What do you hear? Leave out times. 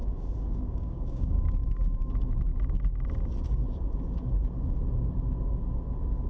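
Car cabin noise while driving: a steady low rumble of engine and tyres on the road, with a thin steady whine over it.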